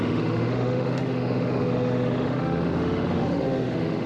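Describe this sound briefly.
Cummins V8-555 "Triple Nickel" diesel of a 1972 Brockway 358 truck running under load, heard from inside the cab while driving. The revs rise and fall several times.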